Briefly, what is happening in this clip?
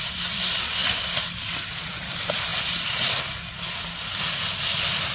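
Food frying in a pan: a steady sizzling hiss with frequent sharp pops and crackles.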